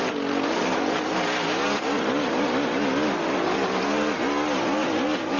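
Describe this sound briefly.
Petrol string trimmer running at high revs, its pitch wavering up and down as the line cuts through long, thick grass.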